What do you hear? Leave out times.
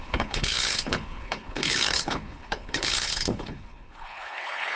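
Ratchet wrench clicking in short back-and-forth strokes as 13 mm stainless nuts are run down onto roof-rail mounting studs.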